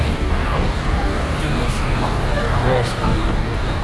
Sec., Xinyi Rd., Xinyi Dist., Taipei City - Walking on the road
Walking on the road, Traffic noise, Thunder sound